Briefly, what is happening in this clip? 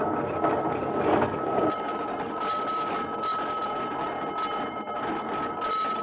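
1916 Ransomes, Sims & Jefferies steam traction engine running under way: the steady clatter of its gearing and motion together with its steam exhaust, and a steady high whine throughout.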